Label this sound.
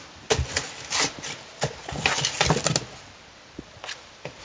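paper rustling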